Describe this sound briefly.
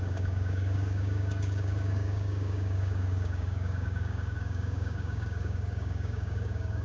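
An engine running steadily at one speed, giving a loud, even low drone.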